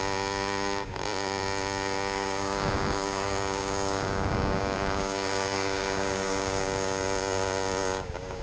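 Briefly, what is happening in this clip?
Small two-stroke bicycle engine kit running under way.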